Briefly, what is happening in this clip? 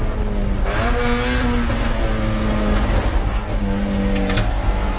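Spec Miata race car's four-cylinder engine heard from inside the cockpit, under full throttle.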